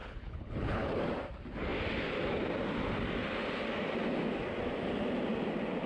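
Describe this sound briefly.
Ski or snowboard edges scraping and carving over groomed, hard-packed snow at speed, with wind rushing over the microphone.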